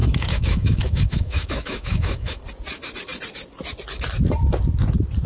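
Aerosol paint can spraying in short repeated spurts onto a steel coilover strut, mixed with rubbing and handling noise. There is a sharper knock about four seconds in.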